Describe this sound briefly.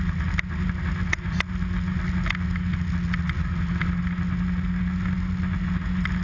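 An engine running steadily at a nearly even pitch, with scattered light clicks and rattles over it.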